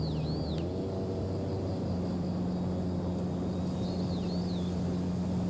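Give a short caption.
Electric motor and propeller of a homemade FT Simple Cub RC airplane in flight, a steady buzzing drone that steps down and back up in pitch several times as the throttle is changed.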